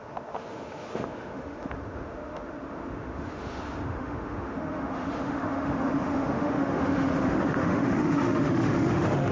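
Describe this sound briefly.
An ATV's engine approaching and passing.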